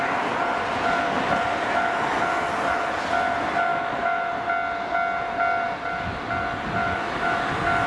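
Japanese level crossing warning bell dinging in a steady, even rhythm, with a second, higher bell joining in for a couple of seconds midway. Under it runs the steady noise of an approaching Ichibata Electric Railway 3000 series electric train.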